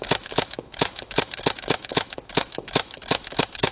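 Replica BB/airsoft submachine gun firing a long rapid string of shots, about seven to eight sharp cracks a second with a couple of short breaks.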